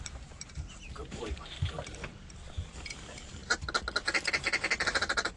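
A duck call blown close by in a fast run of short quacks, about ten a second, for nearly two seconds near the end.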